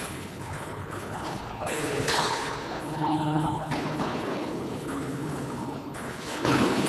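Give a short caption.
Table tennis ball clicking off rubber paddles and the tabletop in quick exchanges during rallies, with voices talking between points.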